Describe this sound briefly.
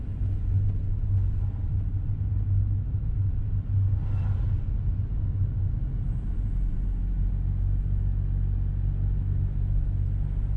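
Car running along a road, heard from inside the cabin.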